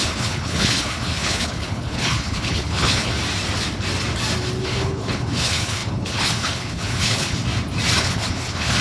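Trampoline mat and springs under two people bouncing, giving an irregular rubbing swish every half second to a second over a steady low rumble.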